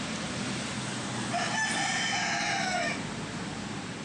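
A rooster crowing once, a single pitched call about a second and a half long starting midway through.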